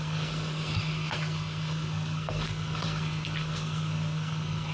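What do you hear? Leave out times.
Pieces of marinated fish being handled and set down on a metal baking tray: scattered short taps and soft wet knocks, a few louder ones, over a steady low hum.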